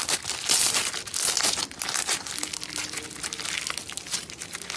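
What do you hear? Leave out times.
Foam-bead slime (floam) being pressed, squished and stretched by hand, the beads giving dense runs of quick crackles and pops.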